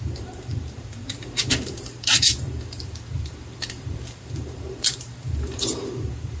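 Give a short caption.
Scattered small clicks and light rattles of the Marantz 6200 turntable's motor assembly and its metal and plastic parts being handled and fitted back together by hand.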